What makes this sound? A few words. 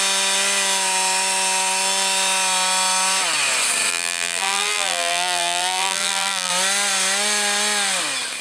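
chainsaw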